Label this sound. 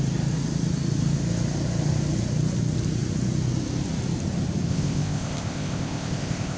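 background noise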